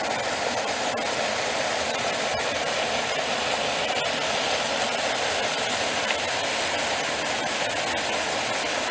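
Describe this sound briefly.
Small spring-fed brook running fast over shallow riffles.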